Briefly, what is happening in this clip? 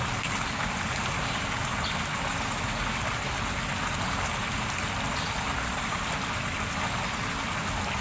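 Steady outdoor ambience.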